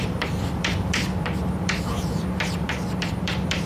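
Chalk tapping and scraping on a chalkboard as an equation is written: an irregular run of short, sharp ticks, a few each second.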